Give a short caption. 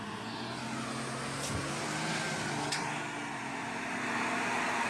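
Truck engines working in mud.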